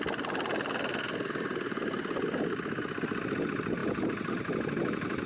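Kubota ZT155 two-wheel walking tractor's single-cylinder diesel engine running steadily under load, with a rapid even knock of firing strokes, as it hauls a loaded trailer through deep mud.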